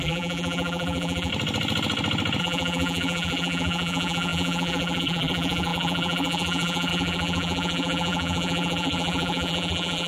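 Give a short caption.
Single-cylinder diesel engine of a two-wheel hand tractor on float-drum wheels running steadily under load while working a flooded rice paddy.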